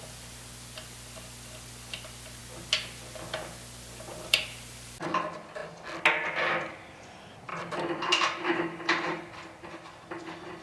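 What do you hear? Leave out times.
Sharp, scattered metallic clicks and clinks of a wrench, brass fittings and a braided hose being handled while a compressor's discharge line is fitted, over a steady low hum.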